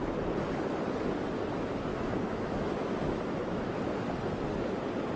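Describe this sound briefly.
A small mountain stream running fast with snowmelt, a steady rush of water.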